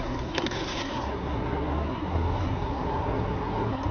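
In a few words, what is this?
background ambience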